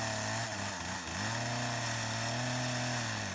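Chainsaw running at high speed as it cuts into a tree trunk, its pitch dipping briefly twice, about a second in and near the end, as the chain loads up in the cut.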